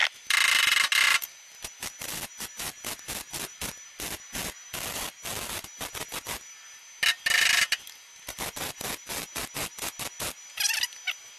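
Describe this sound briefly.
Flux-core wire welder stitch-welding sheet steel.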